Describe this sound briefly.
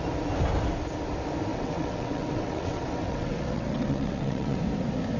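Sound Transit Link light rail train heard from inside the passenger car: a steady rumble and rush of running noise.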